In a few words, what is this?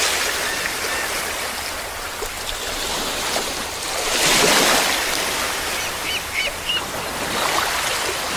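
ambient noise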